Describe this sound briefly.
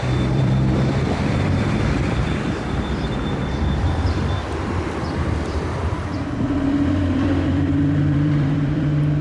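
Road traffic: vehicle engines humming as they pass, over a steady background noise.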